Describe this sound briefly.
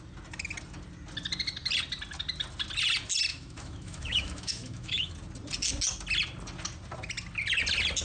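A flock of budgerigars chattering, a continuous jumble of short chirps, squawks and warbles.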